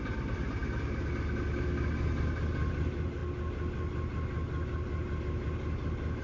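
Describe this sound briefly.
Diesel freight locomotives hauling a long train, with a steady engine drone and rumble.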